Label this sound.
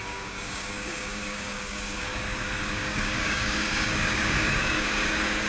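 jet ski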